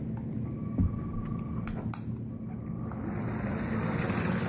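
A single thump about a second in, then from about three seconds in the whirring of an approaching motorized Lego train running on plastic track, growing louder.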